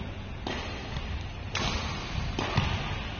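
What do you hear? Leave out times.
Badminton rally.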